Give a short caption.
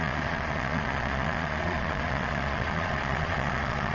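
A diesel railcar's engine idling steadily: a low, even hum with a fainter drone higher up that does not change.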